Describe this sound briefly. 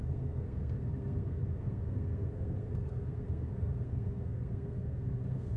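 A car's engine and road noise heard from inside the cabin while driving: a steady low rumble with an even hum.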